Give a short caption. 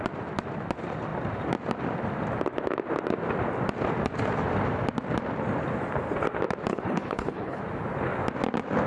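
Aerial firework shells bursting in quick succession, with dense sharp cracking and popping over a steady rumble of bursts.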